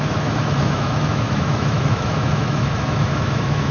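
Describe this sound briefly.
Steady low mechanical hum with a faint, even whine above it. The sound does not change.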